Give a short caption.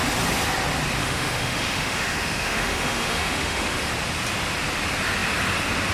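City street traffic: passing motor vehicles' engines and tyres make a steady rumble and hiss.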